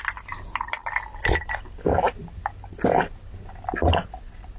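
Close-miked gulping of iced cola from a glass, about one loud swallow a second, with small clicks before the first gulp.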